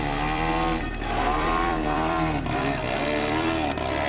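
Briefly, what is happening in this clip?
Large-scale radio-controlled aerobatic plane's petrol engine and propeller running in a nose-up hover. The engine pitch rises and falls over and over as the throttle is worked to hold the hover.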